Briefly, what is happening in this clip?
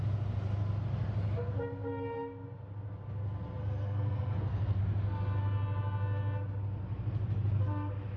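Diesel-hauled express train running past at speed: a steady deep engine rumble under the rush and clatter of the coaches.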